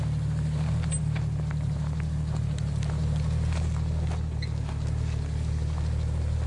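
Lifted Jeep Wrangler TJ Rubicon's engine running steadily as the Jeep crawls over rock, with scattered clicks and crunches from the tyres on stone.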